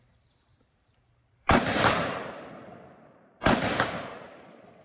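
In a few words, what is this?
gunshot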